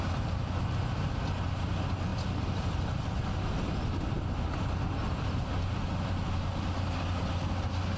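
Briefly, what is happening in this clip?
Heavy demolition machinery running.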